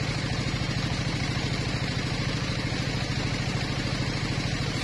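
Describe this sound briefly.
Engine-driven mobile circular saw bench running steadily, its large blade spinning.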